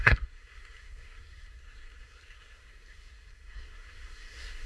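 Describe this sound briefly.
Kiteboard planing over choppy water: a steady rush of water and spray hiss over low wind rumble on the camera microphone, with a few sharp thumps as the board hits chop.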